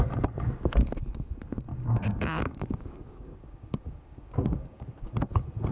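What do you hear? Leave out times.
Dishwasher running, heard from inside the tub: water spray splashing and pattering against the camera housing, over a low hum from the machine.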